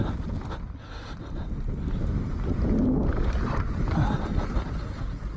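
Enduro dirt bike running along a trail, its engine mixed with wind buffeting on the helmet camera's microphone.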